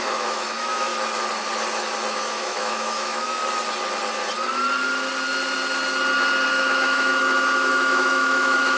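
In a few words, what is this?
woodworking machine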